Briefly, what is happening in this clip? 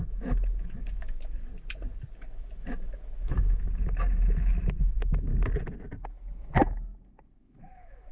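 Underwater sound picked up through a dive camera's housing: a steady low rumble of moving water with scattered small clicks.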